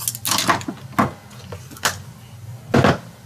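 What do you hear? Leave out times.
Makeup items being handled and set down on a desk: a string of light knocks and clicks.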